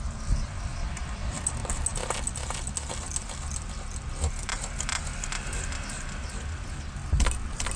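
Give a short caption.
A bunch of keys jangling and clinking at a front door, a quick run of small metallic clicks over a steady low rumble.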